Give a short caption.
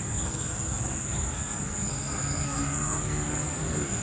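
Dusk insect chorus: a steady high-pitched drone of crickets or similar insects.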